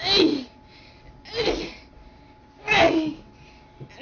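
Three short, loud vocal outbursts from a person, about a second and a half apart, each falling in pitch.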